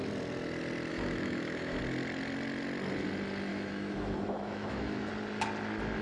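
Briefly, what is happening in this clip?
Motorcycle engine running at a steady speed while riding.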